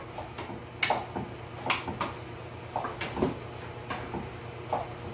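Kitchen knives chopping on wooden cutting boards: short, irregular knocks, about eight in all, over a low steady hum.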